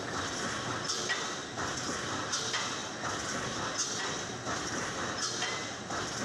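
Automatic reinforcing mesh welding machine running: a steady mechanical clatter with repeated metallic clanks, roughly one a second.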